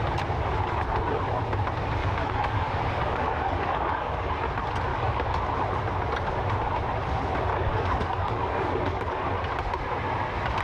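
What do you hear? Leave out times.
10.25-inch gauge miniature railway train running, heard from on board: a steady rumble and clatter of the carriage wheels on the track, with scattered clicks.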